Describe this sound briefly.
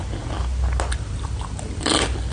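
Close-miked mouth sounds of eating: crisp fried macaroni snack being bitten and chewed, with many irregular sharp crunches that come in clusters.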